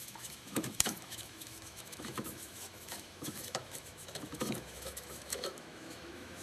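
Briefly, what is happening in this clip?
Folding Torx key set clicking and rattling as its metal keys are handled and turned in the fasteners of a plastic engine-bay cover, with irregular sharp taps and knocks.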